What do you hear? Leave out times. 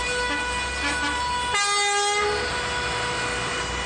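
A convoy of heavy tree-service trucks driving slowly past, engines rumbling.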